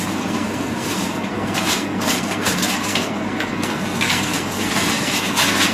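Plastic bags and snack packets rustling and crinkling as they are handled, a string of short crackles from about one and a half seconds in, over a steady low hum.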